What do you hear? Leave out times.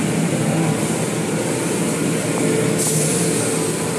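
Automatic tunnel car wash heard from inside the car: a steady wash of water and machinery against the body and glass.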